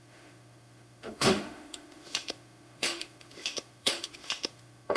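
Spring-loaded solder sucker (desoldering pump) snapping as its plunger fires, sucking molten solder out of a tube-socket pin hole on the amp's circuit board. A loud snap about one and a half seconds in, then several more sharp clicks and snaps about a second apart as the pump is re-cocked and fired again.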